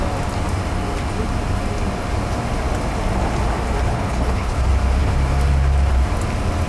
Poznan, Jezyce district, Kochanowskiego - watery scaffolding
lots of water dripping on the sidewalk and a plastic tarp from a scaffolding. workers talking among each other and with the foreman. moving tools and objects. (roland r-07)
23 September 2019, 14:40